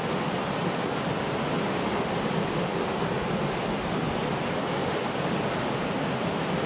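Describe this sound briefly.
Waterfall rushing steadily: an even, unbroken roar of falling water with no other sounds standing out.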